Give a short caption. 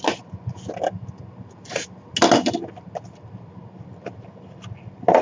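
Hands handling a small cardboard puck box on a table: a handful of sharp knocks and scuffs of cardboard.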